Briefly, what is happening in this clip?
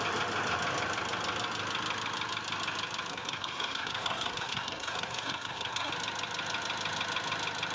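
Mitsubishi Strada Triton GLS engine idling with a rapid, steady tak-tak-tak knock and a rattling chatter from the valves. The mechanic hears it as a rough-running engine with its valve clearances out of adjustment.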